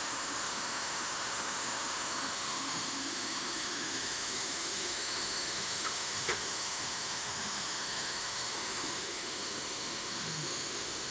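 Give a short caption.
Bee vacuum, a vacuum-cleaner motor used to suck live bees off the comb, running with a steady hissing rush and a faint steady hum.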